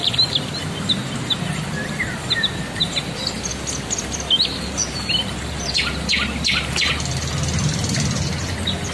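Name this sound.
birds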